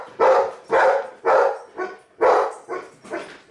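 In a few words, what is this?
dog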